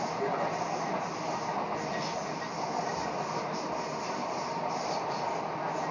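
Steady running noise of a Greater Anglia electric multiple unit at speed, heard from inside the carriage: an even rumble of wheels on rail with a hiss above it.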